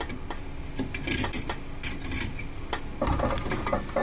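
Small metallic clicks and scraping as long-nose pliers work the dial-cord tension spring off a valve radio's dial drum, letting the string's tension off. Two sharper clicks come about one and a half seconds in, a short scraping rustle a second later, and another click near the end.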